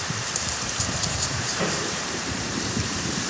Soundscapes > Nature
Rivier Maas Zachtwater (softwater) River Meuse sample
Recorded during our art residency at the river Meuse at Borgharen Maastricht. We used a Zoom R4 multitrack recorder with use of just the internal microphone. Thank you for listening!